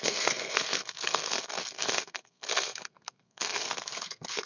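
Small clear plastic bags of diamond painting drills crinkling and rustling as they are handled and sorted through, in irregular bursts with two short pauses about halfway through.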